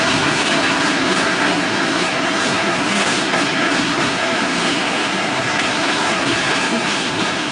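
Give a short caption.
Loaded coal hopper cars rolling slowly past on a grade, the wheels clicking steadily over rail joints with a faint steady squeal from the wheels. The sound eases off slowly.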